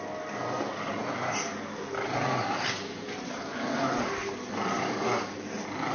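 Two pugs play-fighting with a person's shoes, making dog noises and scuffling in irregular bursts.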